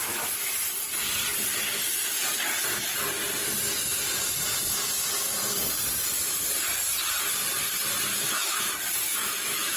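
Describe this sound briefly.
Compressed-air blow gun with a long wand blasting leaked hydraulic oil off a hydraulic valve block: a steady hiss that swells and dips slightly as the nozzle moves.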